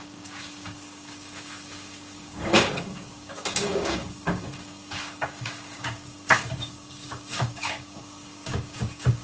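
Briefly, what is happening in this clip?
Kitchen knife cutting bell peppers on a wooden chopping board: irregular knocks of the blade on the board, some in quick runs. A steady faint hum lies beneath.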